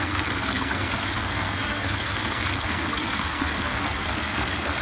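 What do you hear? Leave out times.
Small waterfall pouring into a shallow pool, a steady splashing rush of water.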